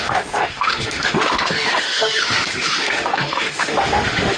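Fishing reel being cranked against a hooked fish, with many irregular clicks and small squeaks, over water sloshing against a boat hull.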